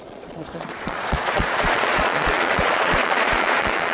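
Audience applause, starting faintly and building over the first second, then holding steady.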